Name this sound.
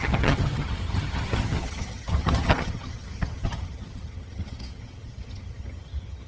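footsteps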